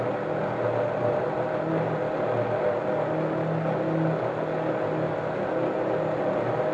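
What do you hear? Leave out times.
OmniBlend high-powered blender running, grinding walnuts, sunflower seeds, water and lemon juice into a thick nut milk: a steady motor whine over the churning.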